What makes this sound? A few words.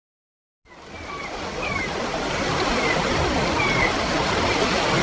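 outdoor ambience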